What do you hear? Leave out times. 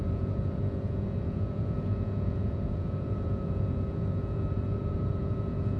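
Airliner cabin noise: the steady drone of jet engines and airflow heard from inside the passenger cabin.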